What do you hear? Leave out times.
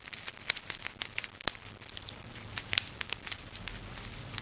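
Candy wrapper being crinkled by hand.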